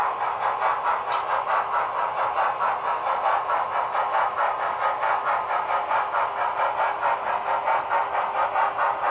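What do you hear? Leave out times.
HO-scale model diesel passenger train running along the track: a steady rolling noise of wheels and motor with a fast, even clicking and a faint steady hum.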